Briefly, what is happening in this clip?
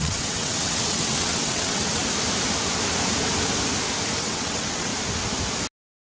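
Wind buffeting the microphone: a steady hiss over an uneven low rumble.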